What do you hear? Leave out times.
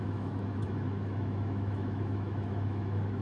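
Steady low mechanical hum from a kitchen appliance running.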